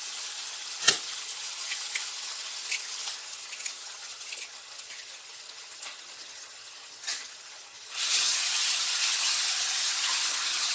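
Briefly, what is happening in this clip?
Chopped tomatoes sizzling in oil in a nonstick frying pan.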